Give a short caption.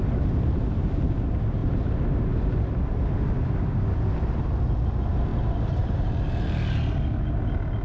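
Motorcycle engine running steadily under way, a continuous rumble heard from on the bike.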